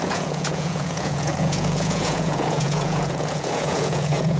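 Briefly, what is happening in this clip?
Nissan Frontier pickup's engine running steadily at crawling speed while its tyres crunch over loose gravel and rock, with scattered sharp clicks of stones.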